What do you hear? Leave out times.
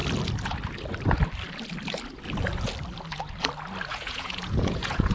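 Movement in a plastic sit-on-top fishing kayak: water splashing and lapping against the hull, with knocks of the paddle and gear on the plastic and wind buffeting the microphone.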